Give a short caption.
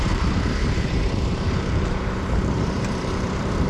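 An engine running steadily at a constant speed, with an even hum throughout.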